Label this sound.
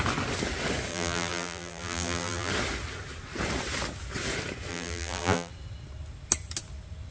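tent fabric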